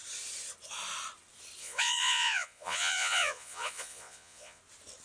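A man's wordless vocal exclamations: breathy blowing sounds, then two loud 'ooh' calls about two and three seconds in, each rising then falling in pitch, with a few short calls after.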